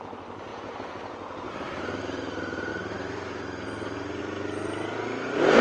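1999 Honda CB500S parallel-twin engine pulling away slowly from a helmet-camera point of view, the note firming up and rising a little from about one and a half seconds in. Near the end a short, loud sound sweeps up and back down in pitch.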